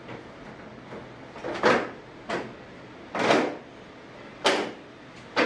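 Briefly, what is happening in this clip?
Plastic air filters and the hinged front panel of a split AC indoor unit being handled and slotted into place: a series of irregular plastic clicks, knocks and short scrapes.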